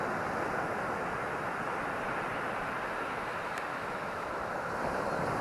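Atlantic surf breaking and washing up a sandy beach, heard as a steady rushing hiss, with wind buffeting the camera microphone.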